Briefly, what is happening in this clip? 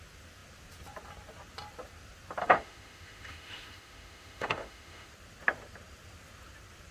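Irregular sharp knocks and taps of wood being handled or worked, a dozen or so.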